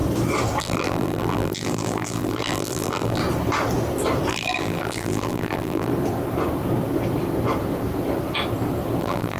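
Eating sounds: scattered small clicks and taps of chopsticks against dishes, with a few together about halfway, over soft chewing.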